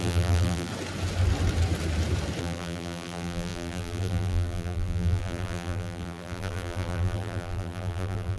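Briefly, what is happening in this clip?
Engine and road noise inside a lowered Tofaş car's cabin, a low rumble that swells and eases.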